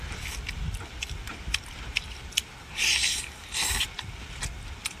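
Shellfish shell being cracked and pulled apart by hand, giving many small sharp clicks and crackles, with two loud sucking slurps about two and a half and three and a half seconds in as the meat is sucked out, over a steady low rumble.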